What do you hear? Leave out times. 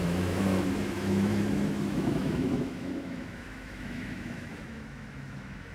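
A loud engine running, with a steady low hum under a noisy rush.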